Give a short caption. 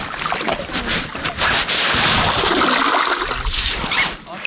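Seawater splashing and trickling as a hooked squid is drawn out of the water onto the shore rocks.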